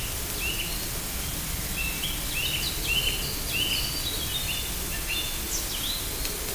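Wild birds chirping: many short, high notes in quick succession, some overlapping, over a faint low rumble of wind.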